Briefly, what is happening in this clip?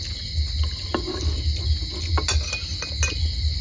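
Metal spoons clinking now and then against a clay soup pot, plates and bowls, a dozen or so sharp separate clinks. A steady high insect chorus and a low irregular rumble run underneath.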